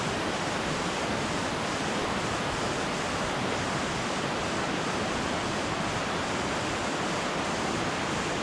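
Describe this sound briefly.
Steady rush of a small waterfall pouring into a river pool.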